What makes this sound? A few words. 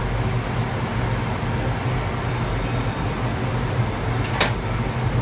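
grinding machine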